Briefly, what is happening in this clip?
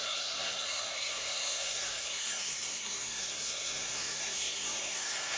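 Table saw running steadily while ripping 2x pine boards lengthwise into 3-inch strips.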